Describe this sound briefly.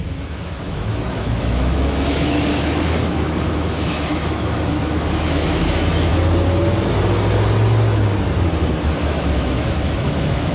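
Truck's diesel engine running hard, heard from inside the cab along with road noise. The engine note shifts up and down in pitch a few times, with a thin high whine above it.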